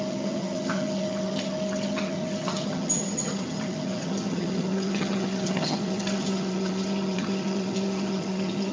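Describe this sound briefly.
A Shetland sheepdog licking and mouthing a whole raw piglet, making faint wet smacks and small clicks, over a steady electrical hum.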